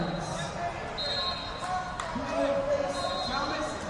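Indistinct talking of several people, echoing in a large gym hall, with scattered thuds and two short, high, steady tones.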